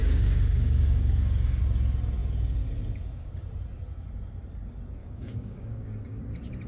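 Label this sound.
vehicle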